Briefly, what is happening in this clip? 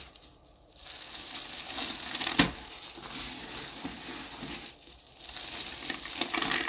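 Sponge scrubbing a thick, wet cleanser paste around a sink bowl: uneven squishing and rubbing strokes, with a few sharp smacks along the way.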